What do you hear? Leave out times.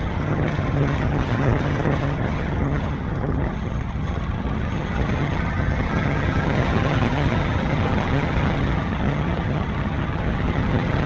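Engine of a radio-controlled Piper model plane running steadily in flight, heard from an onboard camera with heavy wind rushing over the microphone.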